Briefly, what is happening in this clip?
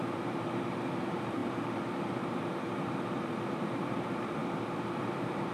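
Steady hum and whir of a series 485 electric train's onboard equipment, such as its air conditioning, heard inside the passenger car while the train stands at a station, with one constant low tone under the noise.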